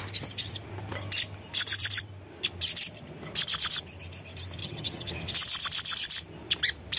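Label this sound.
sunbird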